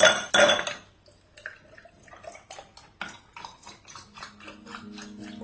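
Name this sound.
ice cubes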